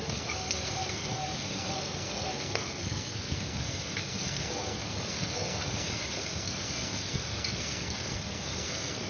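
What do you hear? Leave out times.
Sliced onions sizzling in ghee in an aluminium pressure cooker while a metal spoon stirs them, with occasional light scrapes and clicks against the pot.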